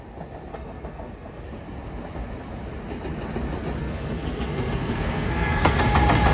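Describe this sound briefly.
JR Freight EF210 electric locomotive hauling a container freight train, approaching and passing close by, its rumble growing steadily louder.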